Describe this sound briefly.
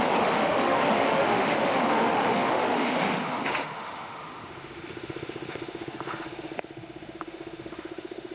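Diesel-electric locomotive and a long train of empty flat wagons passing close at speed: a loud, steady rush of wheel and rail noise.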